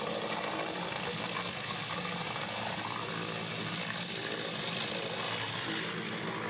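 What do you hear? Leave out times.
Electric-motor, belt-driven wood crusher running as branches are fed in and shredded: a loud, dense, steady din with a low hum underneath.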